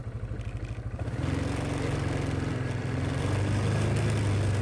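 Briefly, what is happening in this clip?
A vehicle engine running at low speed.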